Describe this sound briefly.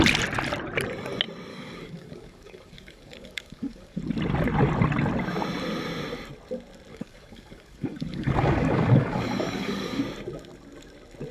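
A scuba diver breathing through a regulator underwater.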